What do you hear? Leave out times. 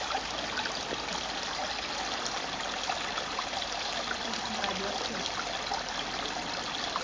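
Small forest brook trickling and babbling steadily.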